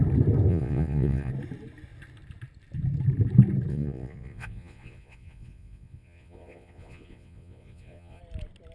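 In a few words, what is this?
water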